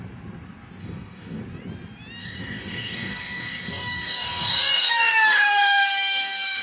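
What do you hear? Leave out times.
High-pitched whine of a Funjet RC model jet's brushless motor (HXT 2845, 2700kv, on a 4S pack) spinning an APC 5x5 pusher propeller in flight.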